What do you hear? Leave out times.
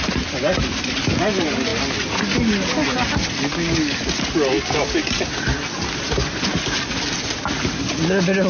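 Indistinct chatter of people on a hiking trail, with scattered sharp clicks and knocks over a steady background hiss.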